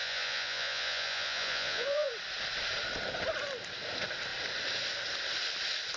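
Steady rush of water as an inner tube slides down an enclosed water-slide tube, with two brief whoops from a rider about a third and halfway through. Near the end a sudden loud burst, then the sound drops off abruptly.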